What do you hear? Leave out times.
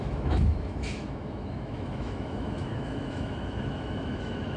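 JR East E233-series electric train accelerating, heard from inside the car: the inverter and traction motors give a steady whine of several high tones over the rumble of the wheels, and a lower tone rises in pitch.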